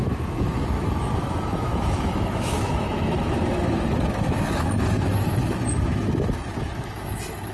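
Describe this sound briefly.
Scania V8 diesel truck pulling a loaded trailer: the engine rumbles as it approaches and slows.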